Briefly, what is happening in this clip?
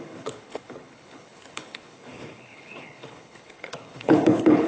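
Handling noise from fitting a brass quick-disconnect coupler onto a pressure washer spray gun: a string of small clicks and metal taps as the fitting and a wrench are worked.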